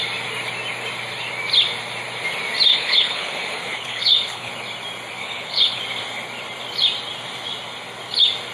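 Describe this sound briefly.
Bird calls from an eagle nest-cam stream played through a laptop speaker.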